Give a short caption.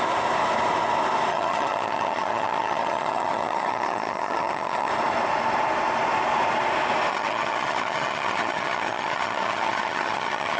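MAP gas torch flame burning with a steady rushing hiss as it heats the rear differential housing to burn off leftover gear oil before welding.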